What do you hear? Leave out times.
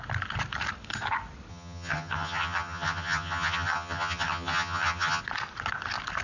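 Thick henna paste being stirred briskly with a plastic spatula in a cut-glass bowl: a rapid run of small clicks and scrapes against the glass as the paste is worked smooth and free of lumps.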